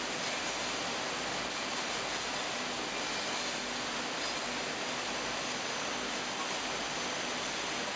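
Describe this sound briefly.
Dough-handling line running: the plastic modular belt conveyor and surrounding bakery machinery make a loud, steady rushing noise with a faint low hum, unchanging throughout, with no distinct knocks.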